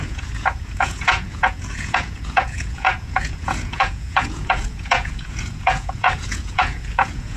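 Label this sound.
water buffalo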